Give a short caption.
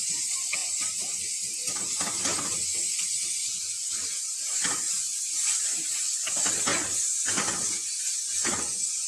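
Chopped onions, tomatoes and spices sizzling in oil in a kadhai, with a steady hiss. Over it, a wooden spoon scrapes and knocks against the pan in quick, irregular stirring strokes as the masala is fried.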